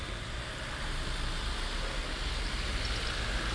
refrath, vürfelser kaule, bahnschranke - refrath, vürfelser kaule, bahnschranke, bahn 02
strassenverkehr mittags, schliessen der bahnschranken, abfahrt der bahn, öfnnen der bahnschranken, verkehr
soundmap nrw - social ambiences - sound in public spaces - in & outdoor nearfield recordings